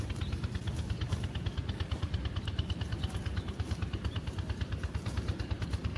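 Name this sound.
engine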